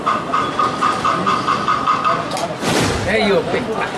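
A rapid, even beeping, about five beeps a second, for about two seconds over voices and background noise, then a brief sharp rush of noise about three seconds in.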